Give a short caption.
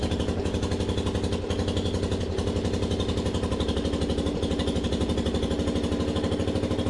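The 1973 Wheel Horse's 10 hp Kohler K241 single-cylinder engine being started.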